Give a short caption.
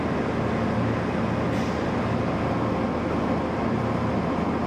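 Brush-type automatic car wash running around a vehicle: a dense, steady wash of water spray and cloth brushes over the body on top of a machinery hum.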